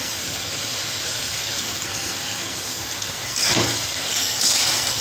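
Chopped banana stem and potato sizzling steadily in a kadai. About three and a half seconds in, a spatula knocks and scrapes the pan and the sizzling flares up as a thin flour-and-water mix is stirred in.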